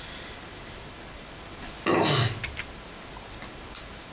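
A man clearing his throat once, briefly, about two seconds in, over a steady background hiss. A couple of faint clicks follow.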